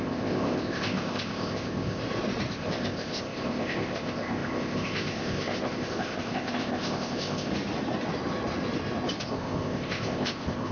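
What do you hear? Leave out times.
Intermodal freight train cars loaded with truck trailers rolling past close by: a steady rumble with the repeated clickety-clack of wheels over the rail, and a faint steady whine running under it.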